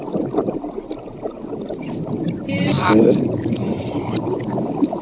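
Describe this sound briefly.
Reversed, remixed speech fragments from an ITC 'necrophonic' sound bank.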